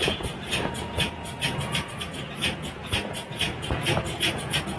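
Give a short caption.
Barber's scissors snipping hair cut over a comb.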